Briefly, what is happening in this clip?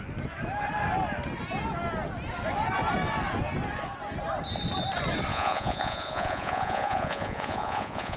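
Many voices shouting and yelling over one another, as from spectators at a football game.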